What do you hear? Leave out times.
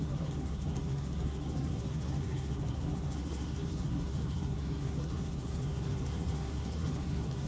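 Helicopter in flight heard from inside the cabin: a loud, steady drone of engine and rotor with a strong low hum.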